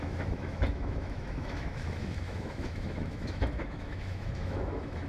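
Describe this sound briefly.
Hitachi 450LC excavator's diesel engine running steadily while its demolition attachment tears into a brick wall. Crunching brick and concrete and clattering falling debris come with scattered sharp knocks throughout.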